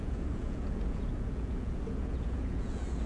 Kissamos, Crete, at the abandoned ship
standing at the abandoned ship